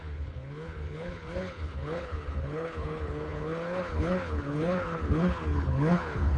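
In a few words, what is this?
snowmobile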